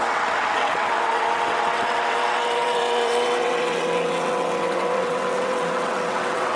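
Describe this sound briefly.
Lamborghini Gallardo's V10 engine at highway speed.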